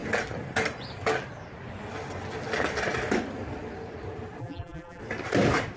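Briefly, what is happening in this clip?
Kick scooter riding on a tarmac driveway, with a string of sharp clacks and knocks from its wheels and deck.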